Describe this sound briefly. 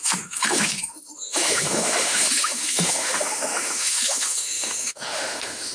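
A few short clicks and snips from pliers cutting the spines off a catfish.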